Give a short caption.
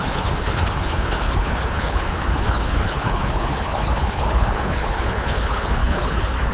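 Pond-side outdoor ambience: small birds chirping on and off over a steady low rumble.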